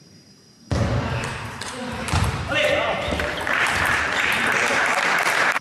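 Table tennis rally in a large hall: the celluloid ball knocking on the bats, table and floor, with voices in the hall. The sound starts abruptly about half a second in and cuts off suddenly just before the end.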